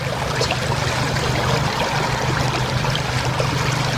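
Shallow creek water running over stones, a steady, even flow.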